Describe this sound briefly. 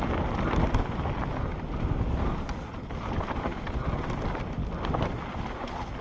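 Wind buffeting a helmet-mounted camera's microphone on a fast mountain bike descent, mixed with the rumble of the tyres on a dirt trail.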